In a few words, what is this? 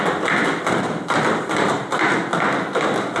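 footsteps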